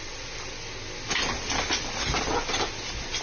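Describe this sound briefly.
Two cats play-fighting.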